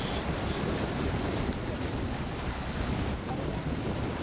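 Steady rushing of a motorboat's churning wake, with wind buffeting the microphone and a low rumble underneath.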